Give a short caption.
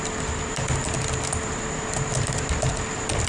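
Typing on a computer keyboard.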